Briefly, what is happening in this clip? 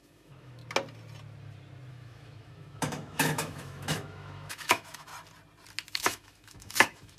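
Kitchen knife chopping lettuce on a wooden chopping board.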